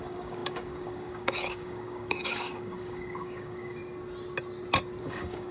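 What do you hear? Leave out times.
Fork and spoon clinking and scraping against a bowl during a meal: a handful of scattered sharp clinks.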